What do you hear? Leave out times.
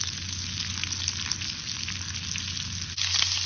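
Needlefish fillets frying in butter in a small pan over a solid-fuel stove: a steady sizzle with many small crackles and pops.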